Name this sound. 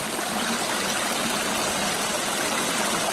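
stream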